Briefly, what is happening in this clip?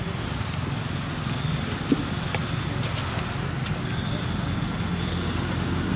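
Insect chorus: a rapid, evenly pulsing chirp over two steady high-pitched drones.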